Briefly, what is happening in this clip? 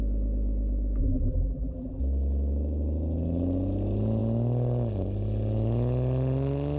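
Ford Fusion Sport's 3.5-litre Cyclone V6 exhaust, revving up and dropping back repeatedly.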